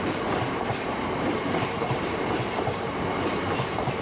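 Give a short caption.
Freight train of open box wagons rolling past at speed: a steady rumble of wheels on rail with repeated clickety-clack knocks as the wheelsets pass over rail joints.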